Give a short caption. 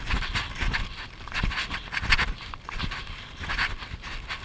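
Snowshoes crunching and scraping in snow with each step, with hard breathing close to the microphone.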